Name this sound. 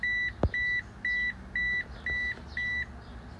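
warning chime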